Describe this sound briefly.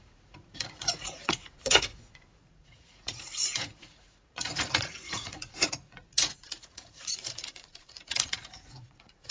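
Clothes hangers in a closet being pushed about, a run of irregular sharp clicks and clatters with short pauses between clusters.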